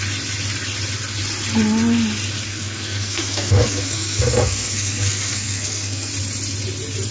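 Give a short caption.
Steady kitchen noise: an even hiss over a constant low hum.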